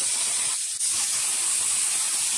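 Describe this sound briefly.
Handheld 300 W pulsed fiber laser cleaner running over a grimy metal part, giving a steady high-pitched hiss as it scans.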